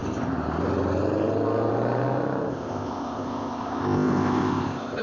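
Scania 143H 450 truck's V8 diesel engine pulling away. Its note rises, drops about two and a half seconds in, then rises again.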